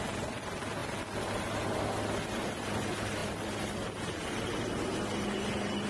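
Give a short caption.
HAL Dhruv twin-turbine helicopter hovering overhead and lifting an underslung load.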